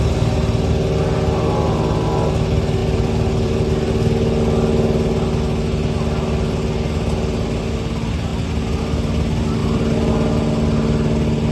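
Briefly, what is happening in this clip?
Cessna L-19 Bird Dog's flat-six piston engine and propeller droning steadily as the plane flies over. It grows loudest.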